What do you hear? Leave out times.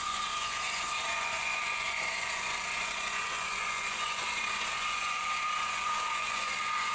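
Bench-mounted circular table saw ripping a teak board lengthwise: a steady high whine from the spinning blade under the hiss of the cut.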